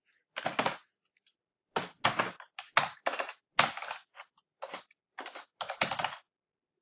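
Typing on a computer keyboard: quick runs of keystrokes in several short bursts with pauses between, stopping shortly before the end.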